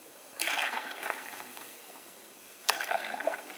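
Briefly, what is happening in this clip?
Canoe paddle strokes in calm lake water.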